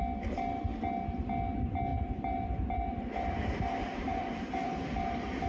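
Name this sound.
crossing alarm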